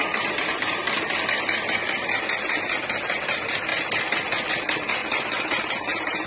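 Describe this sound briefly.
Long-arm cylinder-bed industrial sewing machine running.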